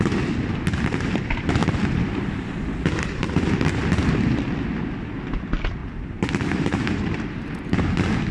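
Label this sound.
fireworks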